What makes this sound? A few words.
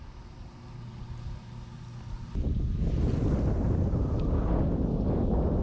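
wind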